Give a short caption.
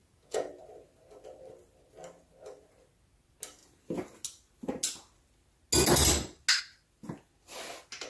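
Metal hand tools being handled while bolting on an engine's oil filter adapter: a ringing click, a few light ticks.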